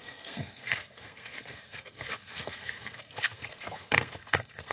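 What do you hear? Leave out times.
Dogs eating chicken cilantro pasta from a clear plastic tub: steady chewing and licking, with many short irregular clicks of teeth and tongues against the plastic.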